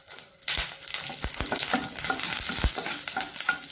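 Fresh curry leaves spluttering and crackling in hot oil in a non-stick kadai, starting about a second in, while a wooden spatula stirs the tempering of mustard seeds, urad dal and fennel.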